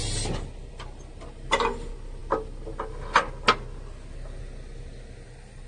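A car-carrier trailer's powered deck-lowering unit whirring steadily, cutting off just under half a second in as the deck stops. Then about seven sharp metallic clicks and knocks over the next three seconds, over a low steady hum.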